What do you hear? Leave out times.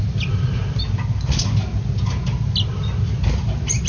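Newly hatched green singing finch chicks in the nest.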